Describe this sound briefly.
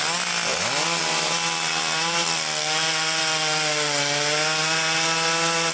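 Chainsaw cutting into an ash log, its engine revving high and dipping in pitch several times as it loads up in the wood and recovers.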